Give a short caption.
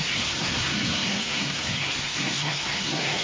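Dried fish (tuyo) frying in hot oil in a pan: a steady crackling sizzle with scattered small pops.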